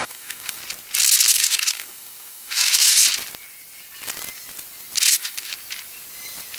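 Crinkling and rustling of a thin plastic seedling pot and dry straw being handled. It comes in two longer bursts about a second and a half and two and a half seconds in, then a shorter one, with scattered small clicks between.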